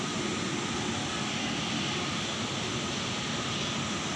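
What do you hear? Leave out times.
Steady hum and whine of a WAG-9 electric locomotive's cooling blowers and machinery.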